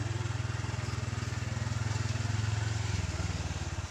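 Honda Dash 110's single-cylinder four-stroke engine running at low speed under way. The engine note drops slightly about two and a half seconds in and goes briefly quieter near the end before picking up again.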